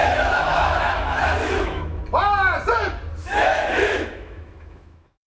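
A body of soldiers shouting their unit motto in unison as a battle cry, 'Em defesa da pátria, Brasil!': one long shout, then two shorter ones, over a low rumble. The sound cuts off suddenly about five seconds in.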